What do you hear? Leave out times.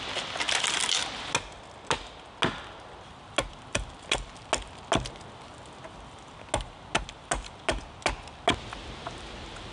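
Axe blows chopping into a log to hew it flat, each a sharp knock, with the wood cracking and splintering at a few of the heavier blows.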